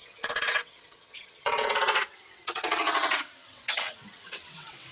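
Hammer blows on a dynabolt anchor set through a steel C-channel rail fixed to a wall, ringing metallic strikes in four short bursts about a second apart, the last one the shortest.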